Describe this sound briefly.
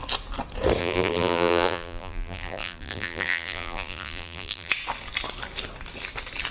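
Eggshells being cracked and peeled off eggs by hand: a dense, irregular run of small crackles and clicks as the shell breaks away, with a few louder crunchy stretches.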